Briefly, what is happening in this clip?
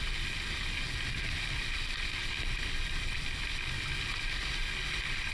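Hope Pro 4 rear hub buzzing steadily with its high freehub ratchet sound as the bike rolls, over tyre rumble on a packed-dirt path and wind on the microphone.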